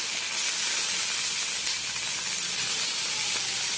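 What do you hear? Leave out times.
Chopped okra sizzling in hot oil in an iron kadhai, a steady frying hiss, stirred now and then with a steel spatula.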